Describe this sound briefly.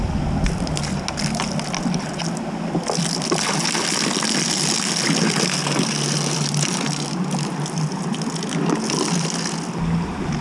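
Water pouring out of a plastic-bottle minnow trap and splashing into a creek.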